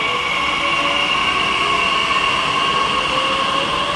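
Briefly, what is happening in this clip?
Electric train pulling away, its traction motors whining in a tone that rises steadily in pitch as it gathers speed, over steady running noise.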